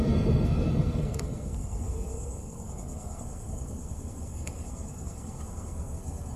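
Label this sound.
truck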